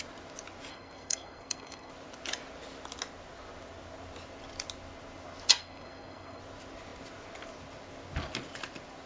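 Scattered small clicks and crinkles of foil tape being peeled and pressed onto the metal frame of an LCD panel, with one sharper knock a little before five and a half seconds in and a short cluster of handling noises near the end. A faint steady hum runs underneath.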